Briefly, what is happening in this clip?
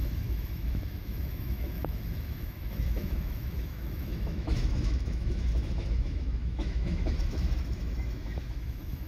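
Passenger train on the rails: a steady low rumble with a few sharp clicks.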